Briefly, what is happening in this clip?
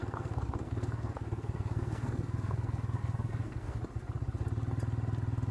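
Motorcycle engine running steadily while the bike rides over rough, grassy ground, with a few light clicks and clatters.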